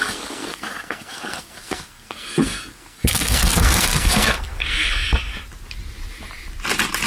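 Clear plastic packaging bag crinkling and rustling, with small clicks and knocks, as wrapped parts are handled and lifted out of a cardboard box. It is faint at first and grows into irregular rustling about three seconds in.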